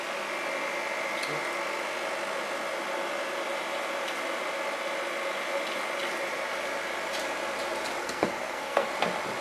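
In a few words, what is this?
prosthetic hand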